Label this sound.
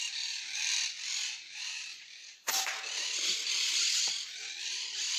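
air rifle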